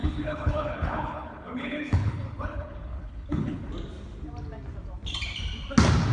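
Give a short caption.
Volleyball being struck during a rally in an echoing sports hall.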